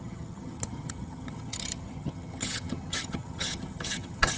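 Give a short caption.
Hand ratchet with a Torx bit clicking as it turns a door hinge bolt: a few scattered clicks.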